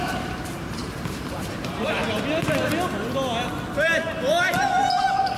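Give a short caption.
Footballers shouting and calling to one another during play on a hard-surface pitch.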